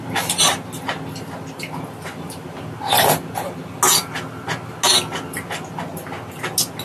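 Eating sounds: a metal fork clicking and scraping on a nonstick pan as food is scooped up, with chewing. There are a few sharp clicks, three louder ones about a second apart in the middle, over a low steady hum.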